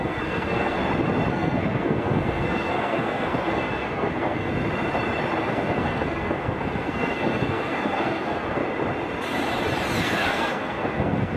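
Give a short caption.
Diesel locomotive of a passenger express train passing close by.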